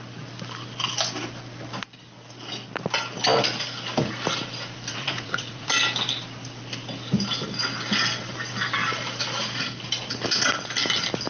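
People chewing and crunching food eaten with their fingers, with scattered sharp clicks and knocks from the plates on a wooden table, the strongest about one and a half, two and a half, five and a half and ten and a half seconds in.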